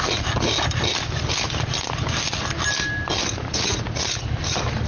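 Hilsa fish being scraped and cut against the edge of an upright boti blade: quick repeated rasping strokes, about three or four a second.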